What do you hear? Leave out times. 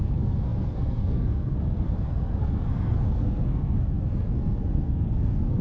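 Steady low rumble of wind on the microphone and rolling road noise from a velomobile riding along at an even pace.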